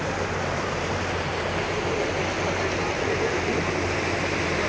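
Muddy floodwater rushing steadily through a road washout left by heavy rain, a continuous even noise of fast-flowing water.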